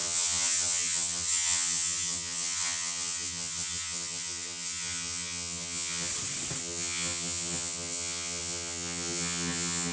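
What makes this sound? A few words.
steam locomotive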